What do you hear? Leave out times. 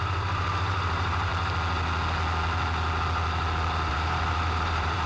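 Ultralight aircraft's engine and propeller running steadily in flight, heard loud and close from the open cockpit.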